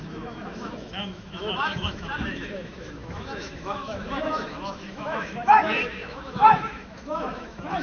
Rue de Sorel, Précy-sur-Oise, France - L'essentiel est invisible pour les yeux
Match de championnat de France / poule Nord de Cécifoot opposant Précy-sur-Oise et Schiltigheim.
Blind foot match of the French League / Nord pool, opposing Précy-sur-Oise and Schiltigheim.
Zoom H5 + clippy EM272
France métropolitaine, France